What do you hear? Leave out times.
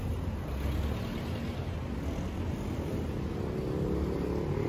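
Busy road traffic: cars, motorcycles and a jeepney passing.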